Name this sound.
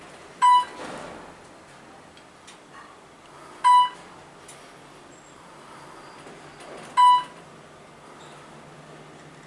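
elevator chime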